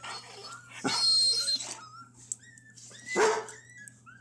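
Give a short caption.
Puppies whimpering and yipping through a laptop speaker in quick, repeated high cries, while a dog in the room barks loudly.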